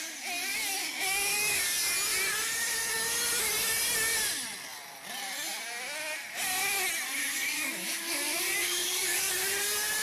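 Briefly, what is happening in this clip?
Small nitro engine of a radio-controlled monster truck revving up and down over and over as it is driven, its high whine rising and falling in pitch.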